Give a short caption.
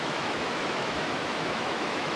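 The Aare river rushing through its gorge: a steady roar of fast, turbulent water.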